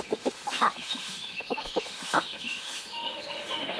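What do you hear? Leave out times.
Domestic fowl clucking and squawking in quick runs of calls, with other farm-animal noise.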